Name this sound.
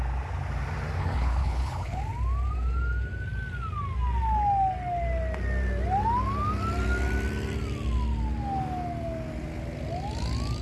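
siren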